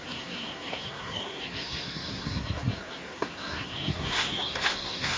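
Small birds chirping repeatedly, with a few short bursts of rustling noise near the end.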